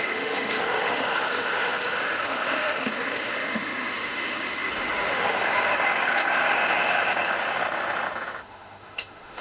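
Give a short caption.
Bachmann Class 03 model diesel shunter running along the track.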